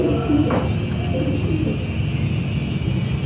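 A dove cooing in short low notes during the first second and a half, with a brief high bird chirp near the end.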